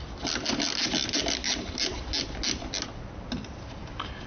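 Ratcheting screwdriver clicking about a dozen times as it backs out a Torx T20 screw from a fuel filter cover; the clicks stop about three seconds in.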